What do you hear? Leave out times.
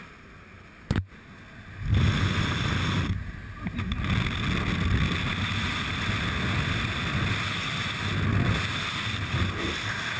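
Skydiving freefall: loud wind rushing over a body-mounted camera's microphone, rising and falling unevenly in strength.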